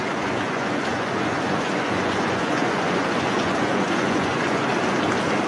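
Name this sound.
rain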